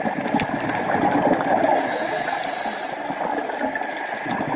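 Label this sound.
scuba bubbles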